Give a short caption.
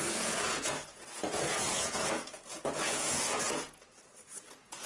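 Extrema Ratio Task C fixed-blade knife slicing through corrugated cardboard.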